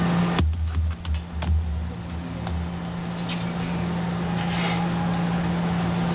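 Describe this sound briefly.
Steady low electrical hum over hiss, typical of an old analogue videotape recording, with scattered faint clicks and scratches.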